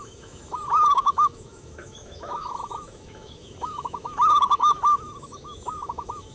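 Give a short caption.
Zebra doves (perkutut) cooing.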